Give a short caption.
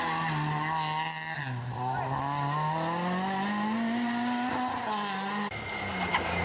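Rally cars at full speed through corners, several passes cut together: engines revving hard, pitch climbing and falling with gear changes and lifts, with tyre squeal.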